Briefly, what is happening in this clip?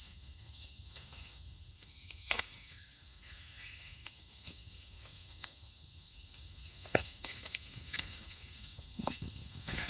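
A steady high-pitched insect drone.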